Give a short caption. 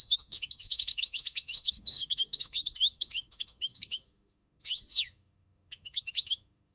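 European goldfinch singing: phrases of rapid, high chirps and trills with short pauses between them.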